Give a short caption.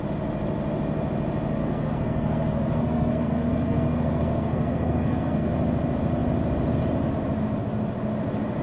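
Mercedes-Benz Citaro G articulated city bus's Daimler OM 457 hLA inline six-cylinder diesel engine running continuously.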